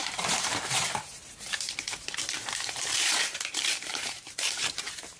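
Team Coach trading card pack wrapper being torn open and crumpled in the hands. It makes a dense run of crinkling and crackling that is loudest a little past halfway and dies down near the end.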